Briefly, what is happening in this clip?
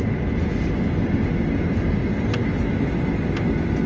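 Cabin noise inside a Boeing 737-900ER taxiing: the CFM56-7B jet engines run at low power over a steady low rumble from the aircraft rolling on the pavement.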